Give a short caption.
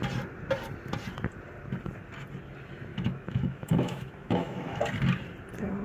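Scattered light knocks and handling noise from a large glass jar packed with wild garlic being handled in a stainless steel sink.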